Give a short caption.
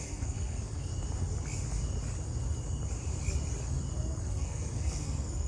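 Steady high trilling of a forest insect chorus, crickets and similar.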